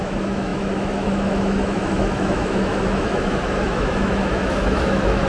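Steady running noise of a Shinkansen train: an even rushing hiss over a constant low hum.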